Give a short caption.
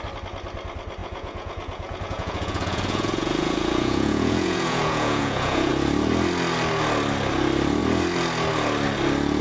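Royal Enfield Bullet 350 ES single-cylinder engine running through its stock silencer, just started.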